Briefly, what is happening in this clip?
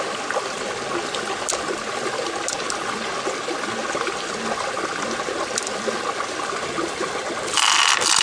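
Hands working through the wet flesh of an opened freshwater mussel, with a few faint clicks and a steady trickle-like wet background.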